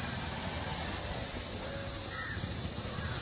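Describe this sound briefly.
Cicadas buzzing in a loud, steady, unbroken high-pitched drone, with faint bird chirps now and then.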